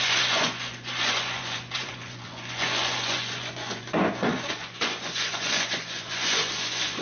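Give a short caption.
A clear plastic protective bag crinkling and rustling as it is pulled off a boxed appliance.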